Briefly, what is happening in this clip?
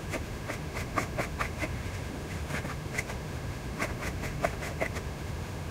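A deck of tarot cards being shuffled by hand.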